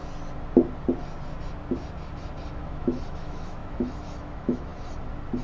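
Dry-erase marker writing on a whiteboard: a run of about eight short, sharp strokes and taps as the letters of a word are written.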